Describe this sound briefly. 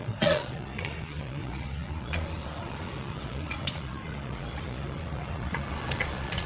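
A few light metallic clicks and taps as a ringed piston is fitted by hand into a cylinder bore of a Suzuki Ertiga gasoline engine block.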